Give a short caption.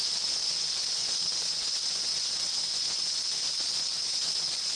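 UDI U818A-1 HD+ quadcopter's motors and propellers whining, picked up by the drone's own onboard camera: a loud, steady high whine over a hiss, with a lower hum underneath. The pitch dips briefly a few times.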